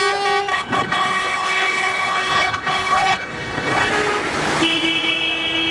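Vehicle horns held in long steady honks. One horn sounds for about three and a half seconds and stops. After a rush of noise lasting about a second and a half, a second horn at a different pitch starts and keeps sounding.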